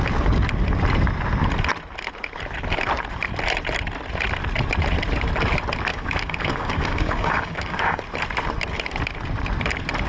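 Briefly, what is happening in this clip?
Mountain bike descending a stony dirt singletrack at speed: tyres crunching over stones and roots and the bike rattling with a constant stream of clicks and knocks, over a low rumble of wind on the microphone.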